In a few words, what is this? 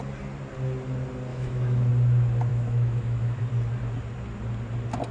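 machine hum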